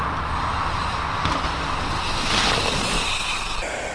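Steady noisy rush of a mountain bike being ridden fast down a dirt trail: tyres rolling over loose dirt and leaves, with wind noise on the microphone.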